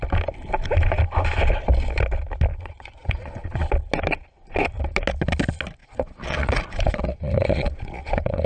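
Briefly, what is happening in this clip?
Underwater speargun shot into a rock crevice.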